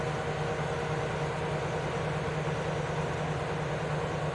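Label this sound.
diesel locomotive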